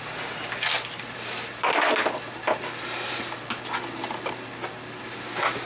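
Handling noise from gloved hands working epoxy paste off a cardboard palette onto a concrete wall. There is a brief rustling scrape about one and a half seconds in, and a few light clicks and knocks, over a low steady hum.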